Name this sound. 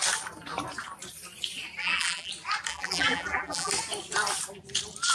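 leaf litter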